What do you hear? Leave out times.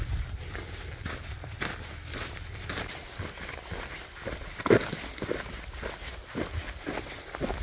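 Footsteps of a hiker walking at a steady pace on a dusty dirt trail, with a low rumble of wind or handling on the microphone early on.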